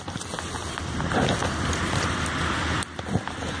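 Footsteps and rustling through dry grass and brush, with many small crackles of dry stems being pushed aside.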